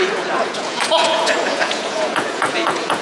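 Arena applause dying away, then a few sharp, irregular clicks of a plastic table tennis ball being bounced before a serve, one of them followed by a short ringing ping.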